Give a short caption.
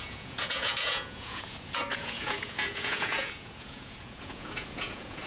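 A series of metallic clanks and clinks.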